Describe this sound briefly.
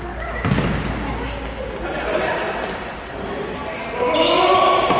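Basketball being dribbled and bounced on an indoor court during play, with players' and spectators' shouts, all echoing in a large sports hall.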